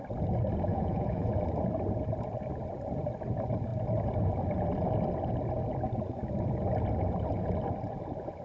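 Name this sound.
air bubbles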